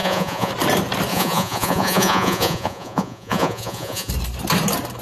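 Hands rummaging in a cardboard box of nitrous kit parts: cardboard and plastic bags rustling, with metal fittings and braided lines clinking, and one sharper click about four and a half seconds in.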